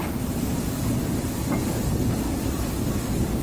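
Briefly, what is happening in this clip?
A goods train of old wagons rolling slowly past: a steady rumble of wheels on the rails, with a few short clicks and squeaks from the running gear scattered through it.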